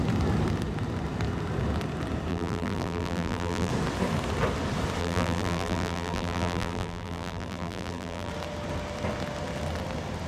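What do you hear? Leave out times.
A tram rolling past and away with a low rumble over a steady hiss. The sound fades.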